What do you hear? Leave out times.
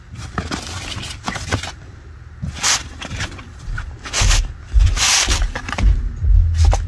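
Chinchilla moving about on a fabric floor among wooden chew toys: scattered small clicks, taps, scratches and rustles.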